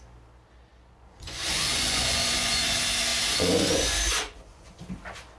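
Cordless drill driving a screw into a pine cabinet frame, running steadily for about three seconds, with a deeper note near the end as the screw seats, then stopping abruptly.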